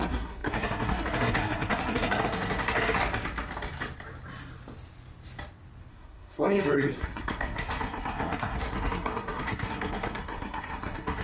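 Ratchet on a bow tillering tree clicking rapidly in two long runs, the second one winding the string back to draw on a heavy horn-and-sinew Turkish bow.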